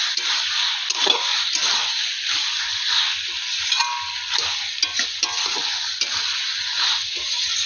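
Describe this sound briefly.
Chicken and potato pieces sizzling in a karahi as they fry dry in oil and spices, with no water added yet, while a long metal spatula stirs and scrapes the pan.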